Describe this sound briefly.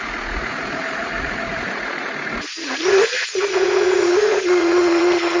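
Carelift ZoomBoom telescoping forklift working under load as its boom pushes hay blocks into a trailer: engine running.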